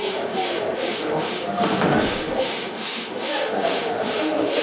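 Inked engraving plate being wiped with a wad of cloth in quick back-and-forth strokes, a rhythmic scrubbing at about three strokes a second, the preliminary wipe of the ink before the plate is cleaned for printing. A single knock about two seconds in.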